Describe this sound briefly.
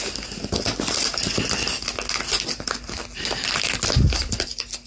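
A plastic parts bag with a paper header card being torn open and crinkled by hand, in irregular crackling bursts.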